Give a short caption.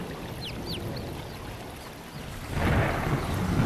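A run of short, high, quickly falling chirps.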